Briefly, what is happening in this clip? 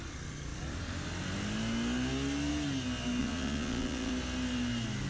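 Motorcycle engine running at low revs.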